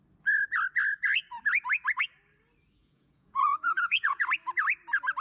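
White-rumped shama singing two loud phrases of rapid, sweeping whistled notes: the first about half a second in, the second about three and a half seconds in.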